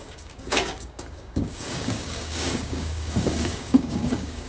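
Hands rummaging inside a cardboard box, rustling and scraping the packaging, with a few light knocks.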